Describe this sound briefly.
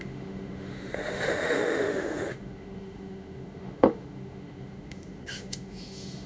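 Close sounds of someone eating a soft bread roll over a steady low hum.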